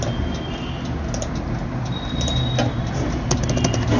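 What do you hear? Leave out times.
Room ambience: a steady low hum with scattered light clicks and a few short, high chirps.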